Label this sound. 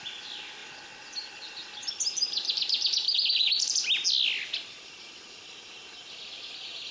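bird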